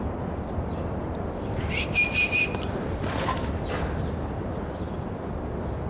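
A short, high whistle about two seconds in, a few quick pulses at one steady pitch, followed by a brief breathy rustle.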